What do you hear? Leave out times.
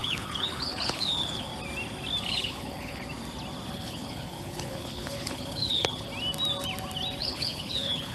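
Small birds twittering in three short bouts of quick, high, falling chirps over steady low background noise.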